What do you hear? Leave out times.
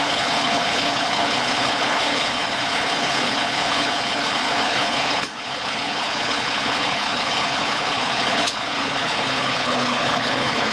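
Metal lathe running with a workpiece spinning between centres.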